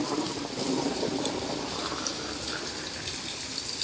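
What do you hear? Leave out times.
Steady rain falling on a wet street.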